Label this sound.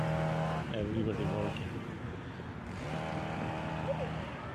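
garden power tool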